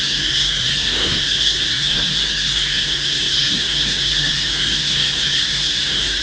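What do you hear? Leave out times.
A steady, high-pitched chorus of insects shrilling without a break, even in level throughout.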